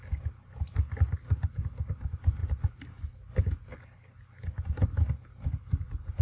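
Computer keyboard typing: quick, uneven keystrokes in two runs with a brief pause in the middle.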